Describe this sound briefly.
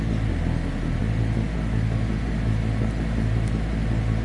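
Steady low rumble of storm wind against the house, heard from indoors through a closed window, with a faint steady hum underneath.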